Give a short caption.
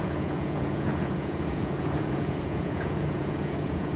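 Indesit IDC8T3 condenser tumble dryer running, with a steady motor hum and the noise of the turning drum.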